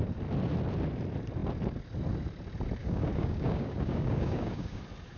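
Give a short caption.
Wind buffeting the microphone, over the engine of a Nissan GQ Patrol four-wheel drive driving slowly across soft dune sand.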